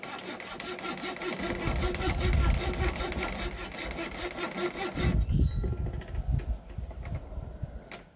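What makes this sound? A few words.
hand saw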